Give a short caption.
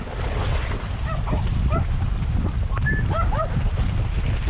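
A dog barking in short, high barks, several in quick pairs, which the walker puts down to the wind. Heavy wind rumble on the microphone runs underneath.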